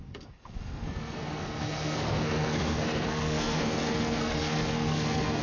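Outboard motor running steadily as the boat moves, with a hiss of wind and water over it. A couple of sharp knocks come just before it starts.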